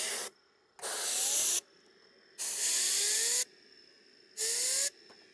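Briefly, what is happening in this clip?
Compressed-air blow gun fired in about a dozen short hissing blasts into the inlet of a homemade gas turbine, spinning it up for a start; the turbine's whine rises in pitch during each blast.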